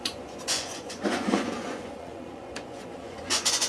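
A few faint clicks and knocks on a workbench as small objects are handled and set down: a wooden test piece and a paintbrush being put aside.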